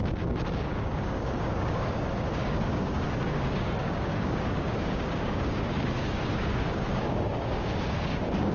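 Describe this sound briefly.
Steady, loud wind rush over the microphone of a Zero electric motorcycle riding at about 70 mph on the highway. The motorcycle is electric, so there is no engine note under the wind and road noise.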